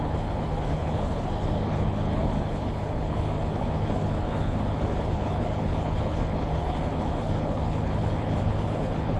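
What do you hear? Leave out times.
Kitfox light aircraft's piston engine and propeller droning steadily, heard from inside the cockpit in a descent.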